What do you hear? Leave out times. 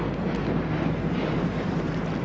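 Dubbed-in harbour ambience: a steady low engine rumble and hum under a wash of wind-like noise, as from vessels running in a port.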